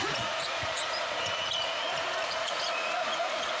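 Basketball arena crowd noise, with a basketball bouncing and short sneaker squeaks on the hardwood court.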